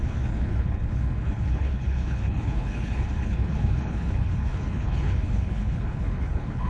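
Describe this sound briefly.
Heavy diesel engines of a Sany SY335 excavator and a Mercedes-Benz Arocs tipper truck running with a steady deep rumble.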